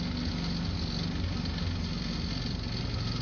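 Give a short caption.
Small gasoline engine of an antique-style ride car running steadily at an even speed, heard from the driver's seat as the car drives along its track.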